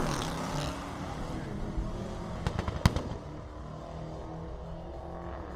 Soundscapes > Other
Wildcards Drag Race 2025 AUDIX D6, DPA 4055 Kick-Drum Microphone AND Audix TM1 (Measurement Microphone) [Kick Drum] | ----------------------------- | | Mic 1 Mic 2 (Close, punch) (Close, punch) | | ------- SUMMEERITUD --------- | Main Bass Track (Close Mics) | Low-cut filter ~20 Hz | Phase check / flip if needed | | +-----------------------+ | | Measurement Mic | (Room/Sub capture) | Level 5–15% | Low-pass filter ~120 Hz | EQ cut >120 Hz | Phase align | | | +-----> SUM to Bass Submix | Optional compression | Output / Mix
Drag, Wildcards